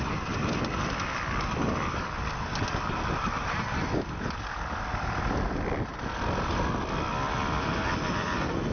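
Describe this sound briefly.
Kawasaki KX250 motocross bike's engine being ridden hard around a dirt track, its pitch rising and falling with throttle and gear changes, under heavy wind noise on the bike-mounted camera's microphone.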